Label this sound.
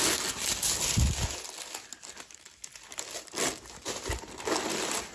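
tissue paper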